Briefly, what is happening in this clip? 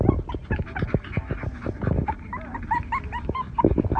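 Pekingese puppies play-fighting.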